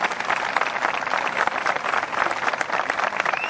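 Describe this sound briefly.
Audience applauding a wind band at the close of its piece: a dense, steady crackle of many hands clapping.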